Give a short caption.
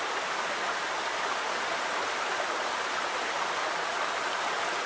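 Shallow rocky creek running over stones in small rapids, a steady rushing and babbling.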